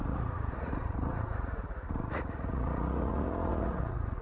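Beta ALP 4.0 dual-sport's single-cylinder four-stroke engine (a Suzuki DR350 motor) running, its revs rising and falling back about three and a half seconds in.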